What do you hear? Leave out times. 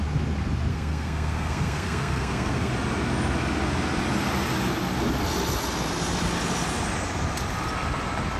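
Gillig low-floor transit bus pulling away through a turn: a steady low engine drone with a faint whine that climbs slowly in pitch as it gathers speed.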